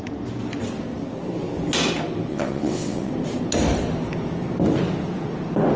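Footsteps on a hardwood floor: four sharp knocks, starting about one and a half seconds in and roughly a second apart.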